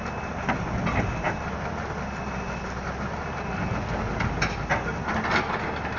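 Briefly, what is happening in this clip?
Hyundai 210-7 crawler excavator's six-cylinder diesel engine running steadily under load as the machine tracks up onto a steel trailer deck.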